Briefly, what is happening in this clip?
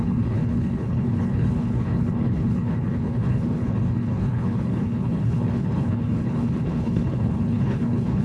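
Cabin noise inside a Boeing 737-800 in its climb after takeoff: the CFM56 turbofans running steadily, a loud rush with several steady tones.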